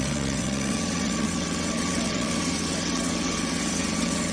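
John Deere tractor's diesel engine running loud at steady revs as it turns on its rear wheels with the front end lifted in a wheelie, its pitch holding level.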